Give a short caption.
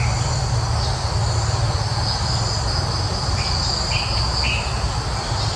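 Steady insect chorus, a high pulsing trill, with short chirps now and then and a low steady rumble underneath.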